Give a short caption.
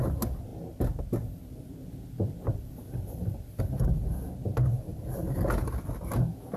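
Hummer H3 plastic fan shroud and cooling fan being worked down into the engine bay: irregular bumps, scrapes and knocks of plastic against the radiator and engine parts.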